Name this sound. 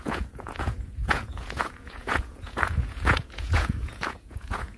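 footsteps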